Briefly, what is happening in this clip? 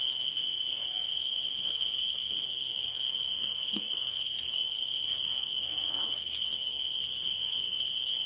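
Crickets trilling steadily at one high pitch, with a few sharp clicks of a spoon and fork against a plate.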